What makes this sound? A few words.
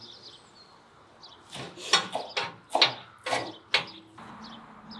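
spatula and birds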